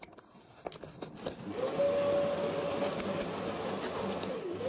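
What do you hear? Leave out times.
Paper label being peeled off a plastic storage drawer unit, with small crinkles and clicks.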